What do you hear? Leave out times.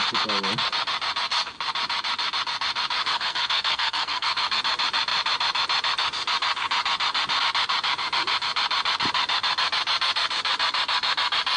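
Spirit box sweeping radio stations: a continuous hiss of static, chopped very rapidly.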